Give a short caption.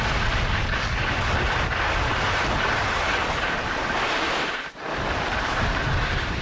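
Wind buffeting the microphone of a body-mounted action camera as a skier descends, over a steady rushing hiss of skis sliding on snow.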